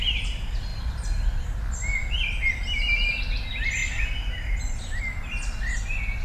Königsheide, Berlin - forest ambience at the pond
8:00 bells, frog, crows and others
Deutschland